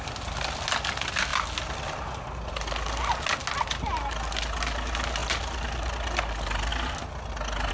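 Dead spruce tree cracking and splintering in a string of sharp snaps as it is pulled over, its branches crushing. Underneath runs the steady low rumble of a D9 Caterpillar bulldozer's diesel engine.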